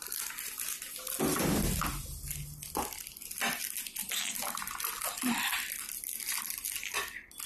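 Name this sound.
plastic bag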